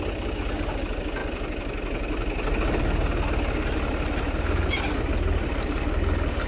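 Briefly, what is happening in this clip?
Ghazi tractor's diesel engine running steadily while pulling a disk harrow.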